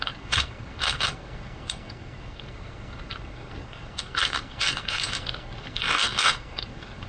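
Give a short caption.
6x6 speedcube being turned by hand: quick scraping clicks of its layers turning, in uneven runs with brief pauses between.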